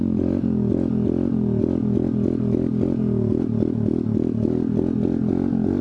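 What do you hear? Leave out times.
A 125cc dirt bike engine running hard while the bike is held in a wheelie.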